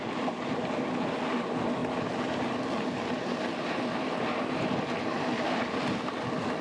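Mountain bike riding fast: a steady rush of wind on the microphone and tyre noise, with a faint steady hum underneath.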